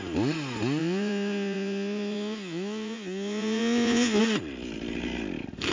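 Top-handle chainsaw revved in three quick blips, then held near full throttle as it cuts through a tree trunk, the engine note dipping briefly under load. It cuts off a little over four seconds in, and a short rustle follows.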